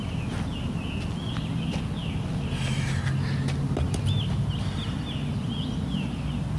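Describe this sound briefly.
Birds chirping in quick repeated calls against a low steady background hum.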